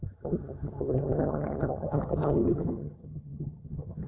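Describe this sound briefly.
Muffled underwater pool sound picked up by a submerged waterproof camera: bubbling and gurgling water stirred by a swimmer, with scattered knocks and clicks.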